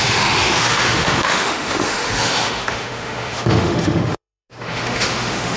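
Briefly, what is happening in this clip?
Ice hockey skates scraping and carving across rink ice, with scattered knocks of sticks and puck.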